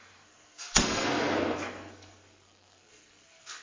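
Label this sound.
rifle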